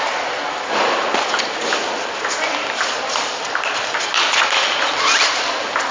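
Table tennis ball in a rally, clicking sharply off the table and the players' rackets in turn. The hits come more often in the second half.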